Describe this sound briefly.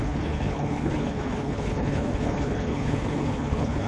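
Inside an Optare Solo M880 single-deck bus.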